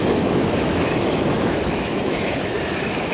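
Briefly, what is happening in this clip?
Sea surf washing in and out over shore rocks.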